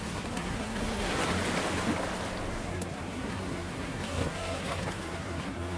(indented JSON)
{
  "title": "Bluffers Park, Scarborough, ON, Canada - Waves of Lake Ontario 1",
  "date": "2019-08-15 15:07:00",
  "description": "Waves breaking against rocks placed to prevent shoreline erosion.",
  "latitude": "43.71",
  "longitude": "-79.23",
  "timezone": "GMT+1"
}